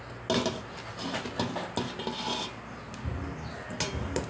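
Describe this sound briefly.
Whole raw fish being laid by hand into a stainless steel pot from a plate: scattered clinks and taps of the plate and fish against the metal pot, with some rubbing.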